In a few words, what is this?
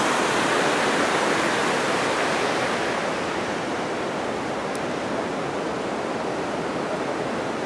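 waterfall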